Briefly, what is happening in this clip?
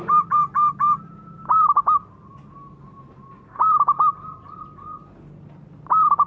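Zebra dove cooing.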